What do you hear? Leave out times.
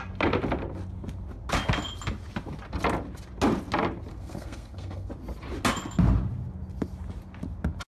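Irregular knocks and thunks of a hockey stick and puck on a plastic shooting pad.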